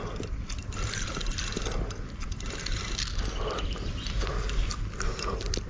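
Spinning reel clicking in a rapid, irregular run of ticks while a large pike is fought on light line.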